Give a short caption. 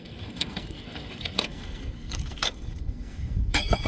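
Hands working the old timing belt off the sprockets of a 1.6 HDi diesel engine.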